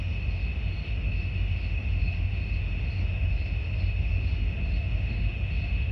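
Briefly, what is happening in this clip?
Crickets chirping steadily in a continuous night chorus, over a low rumble that slowly grows louder.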